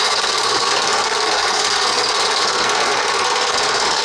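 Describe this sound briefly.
Home-movie film projector running: a steady, fast mechanical clatter from its film-advance mechanism.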